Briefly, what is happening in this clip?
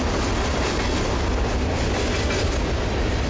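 Freight train of open-top hopper cars rolling past close by: a loud, steady rumble of steel wheels on rail.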